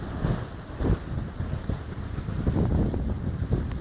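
Wind buffeting the microphone over a steady wash of sea surf, with irregular low gusty thumps that come thickest in the second half.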